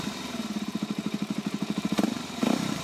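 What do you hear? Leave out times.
Suzuki DR-Z400 single-cylinder four-stroke engine running through Yoshimura aftermarket mufflers.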